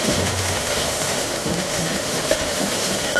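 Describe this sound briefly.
Beef sizzling steadily as it is stir-fried in a wok over a high-heat gas wok burner. A metal wok spatula scrapes and clinks against the pan now and then.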